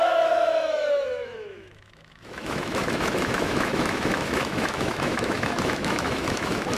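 Celebrating team members and spectators: a long held cheer sliding down in pitch fades out about two seconds in. From about two and a half seconds in, a crowd cheers and claps steadily.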